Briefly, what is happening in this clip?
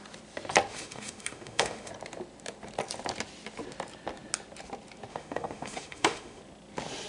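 Clear plastic blister pack being handled and pressed against its cardboard backing, crinkling with irregular sharp clicks and crackles.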